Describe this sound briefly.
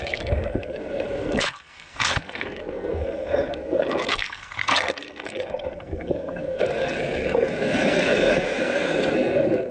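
Water rushing and gurgling over an underwater camera moving just below the surface, with a steady low hum underneath and several brief loud splashing surges as the surface churns over it.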